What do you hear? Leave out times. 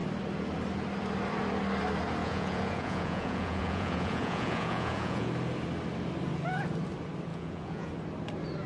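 Steady low rumble of a running motor vehicle engine, its pitch wavering a little.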